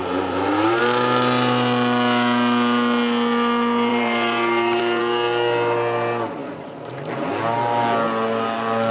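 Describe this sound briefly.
PTE 36cc two-stroke gasoline engine on a 70-inch Slick RC aerobatic plane, with a 19x8 propeller, in flight. Its pitch rises and falls with throttle changes and passes through the maneuvers.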